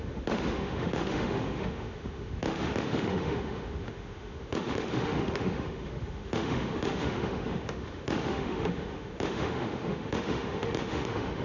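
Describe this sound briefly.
Close-range fireworks display.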